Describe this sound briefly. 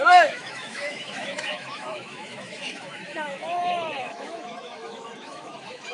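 Crowd chatter: many people talking at once.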